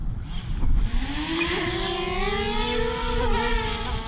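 DJI Mavic Air quadcopter taking off, its propellers spinning up into a buzzing whine. After a knock about a second in, the whine rises in pitch, then holds steady as the drone flies.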